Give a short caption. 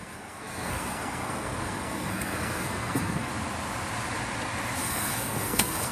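Steady low hum and hiss of a car's cabin.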